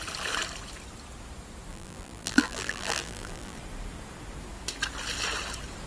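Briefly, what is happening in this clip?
Balls of heavily wetted groundbait thrown one after another into a river, each landing with a sharp plop and a short splash.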